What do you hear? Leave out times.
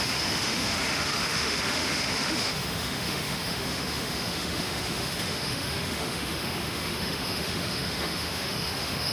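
Crickets chirping in a fast, even pulsing trill over a steady background hiss.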